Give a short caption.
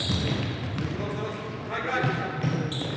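Indoor futsal play: the ball being kicked and bouncing on a wooden court, with short high shoe squeaks and indistinct shouts from players, all echoing in a large hall.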